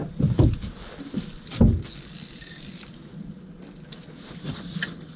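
Scattered knocks, clicks and rattles of fishing gear being handled on a boat deck, with one sharp, louder thump about two seconds in and a brief hiss just after it.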